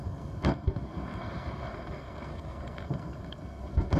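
Aerial fireworks shells bursting: a sharp boom about half a second in with a smaller one just after, then two louder booms close together near the end, over a steady low background noise.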